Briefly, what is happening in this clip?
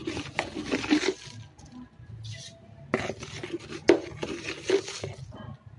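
Milk poured into a small steel saucepan, with sharp clinks and knocks of steel kitchen utensils and more splashing of liquid in bursts later on.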